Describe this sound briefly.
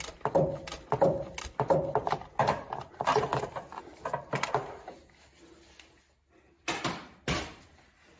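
Ratchet clicking in repeated rapid runs of metallic clicks as it swings back and forth, turning an oil filter removal tool to loosen the oil filter on a Toyota Tundra.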